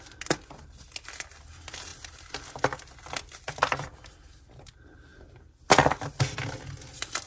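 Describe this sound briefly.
Blocks of gym chalk dusted in coloured powder being squeezed and crushed by hand: dry crunching and crumbling with many sharp snaps as the blocks break apart.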